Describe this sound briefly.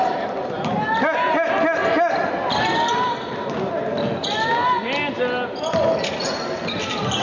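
A basketball being dribbled on a hardwood gym floor during play, with the voices of players and spectators calling out, all echoing in a large gymnasium.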